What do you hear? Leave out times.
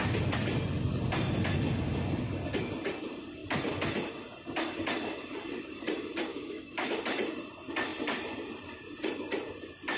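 Passenger coaches of an express train rolling past, their wheels clacking over rail joints in quick groups of knocks.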